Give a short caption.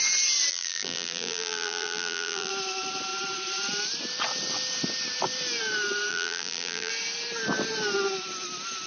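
A handheld electric grinder runs with a fine sanding disc against a steel hammer head: a loud hiss from the abrasive over a motor whine that wavers in pitch as it is pressed.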